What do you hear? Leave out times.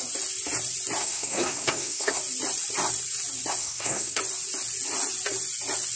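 Garlic and onion sizzling in hot oil in a frying pan, a steady high hiss, with a ladle repeatedly scraping and knocking against the pan as they are stirred.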